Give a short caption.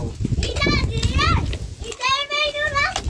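People talking, in speech the recogniser did not transcribe.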